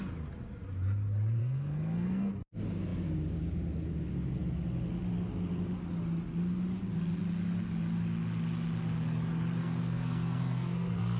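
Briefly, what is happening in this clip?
4x4 off-road engines revving hard under load while driving through deep mud.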